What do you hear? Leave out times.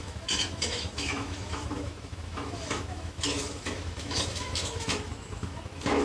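Spatula clicking and scraping against a frying pan as a slice of egg-dipped bread is turned, a scatter of light irregular clicks.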